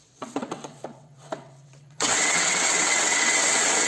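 A few short knocks and clicks, then about two seconds in an electric mixer grinder (mixie) switches on and runs steadily at full speed, grinding roasted peanuts and sesame seeds into chutney.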